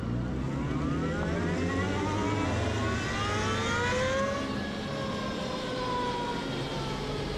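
Energica Ego electric motorcycle's drivetrain whining, rising steadily in pitch as it accelerates for about four seconds, then levelling off and dropping a little as it eases off, over a low rumble of wind and road noise.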